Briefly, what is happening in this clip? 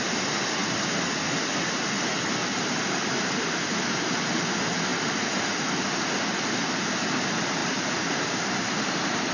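Kuang Si waterfall plunging into its pool.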